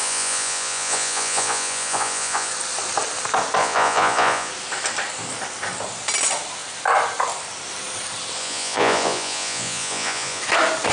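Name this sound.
frying pan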